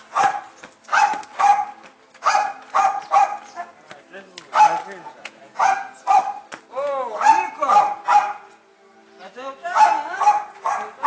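A dog barking in a long run of short, sharp, high-pitched barks, about one or two a second, with a short pause near the end.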